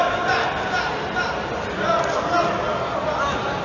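Indistinct voices echoing in a large sports hall: several people talking and calling out at once, none clearly in front.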